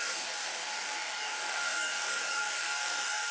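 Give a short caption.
Embossing heat gun blowing steadily with a steady whine over its airflow, melting silver pearl embossing powder on cardstock.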